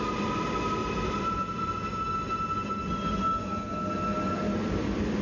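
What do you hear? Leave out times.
New York City 7-line subway train of R188 cars pulling into a station and slowing to a stop.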